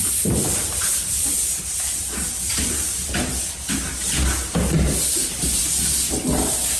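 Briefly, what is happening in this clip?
Pole sander scraping sandpaper back and forth over dried drywall joint compound on a ceiling: a continuous scratchy hiss that swells with each irregular stroke.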